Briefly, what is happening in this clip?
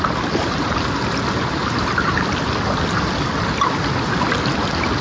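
Shallow mountain stream running over rocks, heard right at the water's edge: a steady rush with scattered small gurgles and splashes.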